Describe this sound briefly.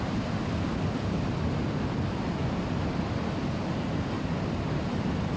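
Muddy river in flood after heavy rain, rushing over rocks: a steady, unbroken noise of turbulent water.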